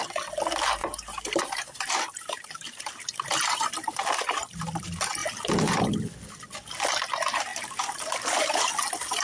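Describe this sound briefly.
Gritty, dusty chunks crumbled by hand into a plastic tub of water, grains and pieces falling into the water in irregular bursts, with a couple of louder splashes where bigger pieces drop in.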